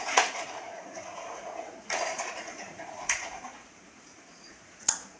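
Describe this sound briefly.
Plastic ball rolling around the circular plastic track of a Catit Play 'n Scratch cat toy as a cat bats it, in two rattling runs with sharp knocks of ball and paw against the track.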